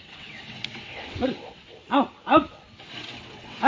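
A man's voice calling four short, sharp commands to a working elephant, each a single shouted syllable.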